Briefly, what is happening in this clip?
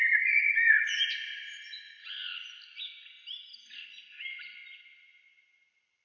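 A short phrase of high, overlapping pitched tones, several held notes that slide up at their starts.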